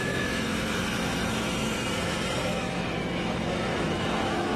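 Wood lathe spinning an ash bat blank while a turner's hand chisel shapes its rounded end. The sound is louder for the first half second, then settles to a steady mechanical hum.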